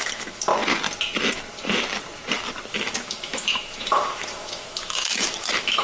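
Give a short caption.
Homemade potato chips being bitten and chewed.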